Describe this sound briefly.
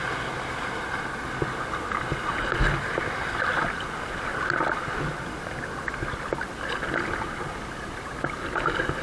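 Lake water lapping and splashing around a wakeboard and a camera riding low at the surface.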